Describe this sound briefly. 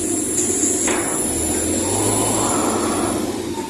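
Bus running along the road, heard from inside.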